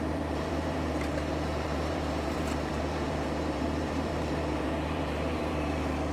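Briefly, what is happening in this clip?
A small engine running steadily at one constant speed, with no revving, from the mini skidsteer or the log splitter at work.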